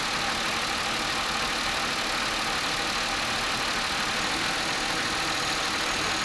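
Gasoline car engine running steadily at idle with its tailpipe stuffed with rags: a blocked exhaust raising back pressure above 1 psi.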